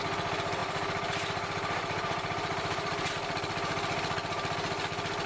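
Small engine of a portable concrete mixer running steadily with a fast, even chug, driving the drum during mixing.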